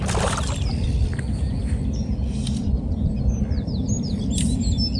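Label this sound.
fish splash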